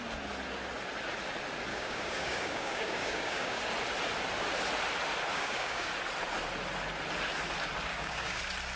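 Lada Niva 4x4 ploughing through a deep muddy puddle: a loud steady rush of splashing water and mud over a low engine drone, swelling as the car comes closer.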